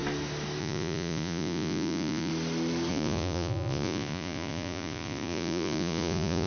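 Suzuki Hayabusa GSX1300R inline-four running under throttle on a chassis dyno, its pitch climbing slowly. About three and a half seconds in there is a short break where the pitch drops, then it climbs again.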